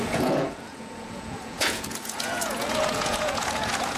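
Voices of people gathered outdoors, with a single sharp knock about two seconds in.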